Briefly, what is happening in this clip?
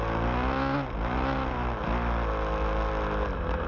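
Small off-road vehicle engine running while driving.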